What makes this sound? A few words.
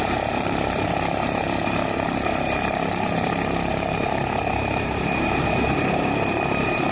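helicopter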